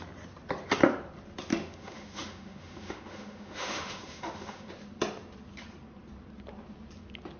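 Cardboard knife-set box being handled and its lid opened: scattered taps, knocks and rustles of the cardboard, the loudest about a second in.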